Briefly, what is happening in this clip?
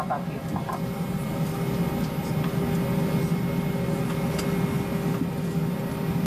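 Hissing road-vehicle cabin noise with faint voices.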